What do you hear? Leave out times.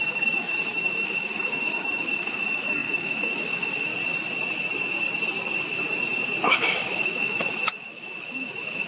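Steady high-pitched drone of an insect chorus.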